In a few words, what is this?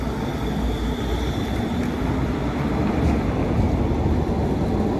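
tram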